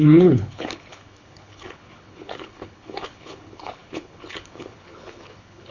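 A brief wavering vocal "mmm" as a piece of steamed squid goes into the mouth, then chewing of the rubbery squid with many short wet clicks and smacks.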